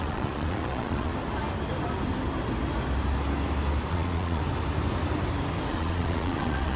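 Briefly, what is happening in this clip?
Street traffic noise, with a double-decker bus coming down the road and passing close below.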